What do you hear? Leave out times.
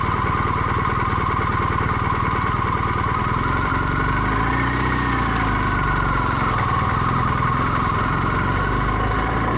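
BMW R1250GS 1254 cc boxer-twin engine running steadily while riding.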